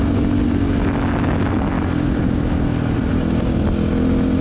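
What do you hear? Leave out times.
Dirt bike engine running steadily at cruising speed, heard from the bike itself, under a steady hiss of wind and tyres on gravel.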